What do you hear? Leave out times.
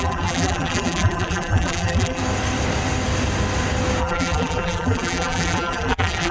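A purse seiner's engine and deck machinery running with a steady, loud drone and hum, mixed with rushing noise as the purse seine and its float line pay out over the stern.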